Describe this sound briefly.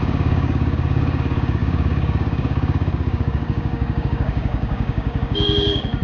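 Motorcycle engine running steadily under way, heard from the rider's seat.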